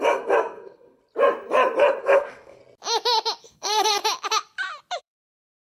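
A dog barking in two groups of three quick barks, then a run of higher-pitched whining yips that stops well before the end.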